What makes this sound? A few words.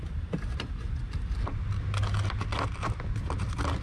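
engine parts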